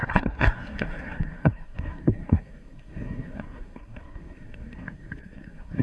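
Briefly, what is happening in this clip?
Water sloshing and gurgling, heard through a camera held underwater by a snorkeller. Many sharp clicks and taps run through it.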